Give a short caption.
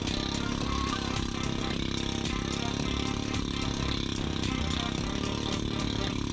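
Loud, steady rush of wind buffeting the camera's microphone and water hissing under an inflatable towable tube being pulled at speed over the sea.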